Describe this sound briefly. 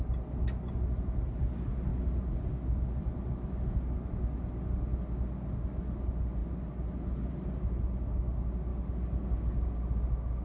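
Steady in-cabin drone of a Renault Clio IV's 1.5-litre dCi diesel engine and tyre noise while cruising on an expressway.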